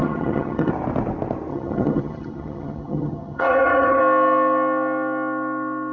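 A bell tolls once about halfway through, a sudden stroke that rings on and slowly fades, after the dying rumble of an earlier sound. A low steady drone sets in near the end.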